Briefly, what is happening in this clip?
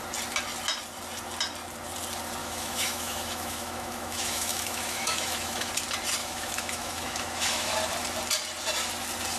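Eggs frying in butter in a stainless steel skillet.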